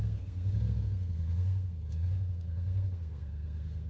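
Engine of a 1996 GMC Sierra 1500 4x4 pickup running under light throttle as the truck crawls over a rough dirt trail, a steady low rumble that eases off slightly as the truck pulls away.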